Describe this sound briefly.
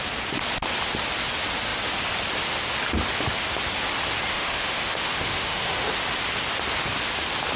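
Steady rain falling on forest foliage: an even hiss with scattered drips ticking.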